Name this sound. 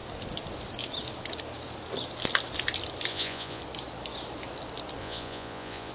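water splashing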